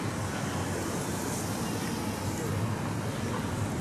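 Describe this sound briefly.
City street traffic noise: a steady wash of passing and idling vehicles with a low engine rumble, mixed with indistinct voices.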